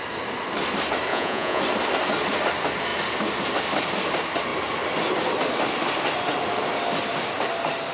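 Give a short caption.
Electric trains passing through a busy station: wheels clicking over rail joints, with a whine that glides up and down in pitch.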